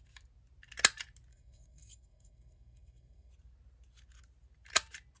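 Handheld corner rounder punch snapping shut twice, about a second in and near the end, rounding the corners of a small paper strip, with a few fainter clicks in between.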